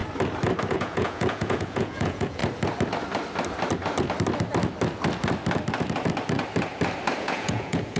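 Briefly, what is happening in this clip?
Hammers knocking nails into small wooden kits.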